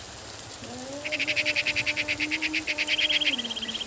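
Frogs calling from wet rice paddies in rapid pulsing trills, about ten pulses a second, in bouts of a second or two. A low steady hum underneath rises about a second in and drops near the end.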